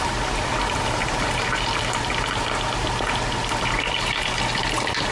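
Water poured from a metal canteen cup into a foil pouch of freeze-dried fish, peas and potatoes to reconstitute it: a faint trickle with light crackling and a sharper tick about four and a half seconds in.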